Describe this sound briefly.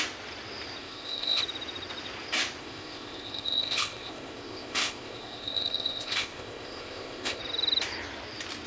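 Hand shovelling of sand into a dump truck's bed.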